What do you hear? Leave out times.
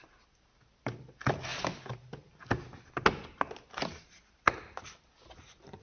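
Plastic air filter housing lid of a Renault Megane 4 1.5 dCi being handled and pressed into place: a run of short plastic clicks and knocks.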